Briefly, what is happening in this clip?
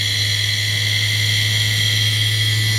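Hard-disk spindle motor, driven by a self-oscillating Stingo motor circuit, spinning its platter with a steady low hum under a high whine.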